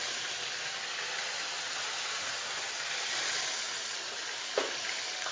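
Chopped onion just tipped into hot oil, sizzling loudly and steadily in a deep pan.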